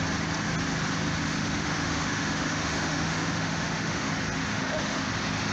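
Steady outdoor background noise: an even hiss with a low, steady hum underneath, like distant road traffic.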